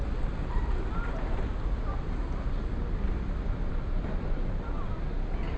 Place Charles de Gaulle, Lille, France - (406) Soundwalk around La GrandPlace in Lille
Binaural soundwalk around Place Charles de Gaulle (La Grand'Place) in Lille.
recorded with Soundman OKM + Sony D100
sound posted by Katarzyna Trzeciak
Hauts-de-France, France métropolitaine, France, 14 November 2018